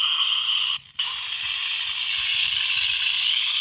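Handheld radio giving out a steady, high static hiss that drops out for a moment about a second in.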